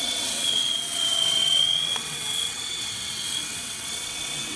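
Tricopter in flight: its three Hextronics DT750 brushless motors and propellers give a steady high whine that wavers slightly in pitch as the throttle changes.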